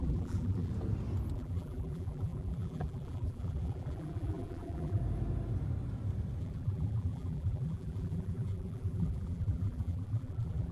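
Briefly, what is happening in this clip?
A car's engine and tyres on the road, heard from inside the cabin.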